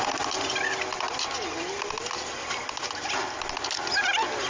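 Irregular light metal taps and clicks from a hammer and hand tools working on a Hino bus clutch disc while its friction lining is being replaced.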